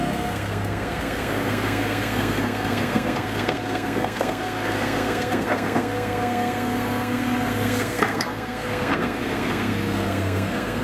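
Cat 345BL tracked excavator's diesel engine running steadily under working load, with several sharp knocks of rock and debris against the steel bucket, the loudest about seven and a half seconds in.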